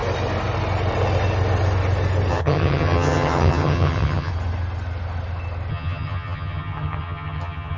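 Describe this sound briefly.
Steam-hauled train passing on the rails.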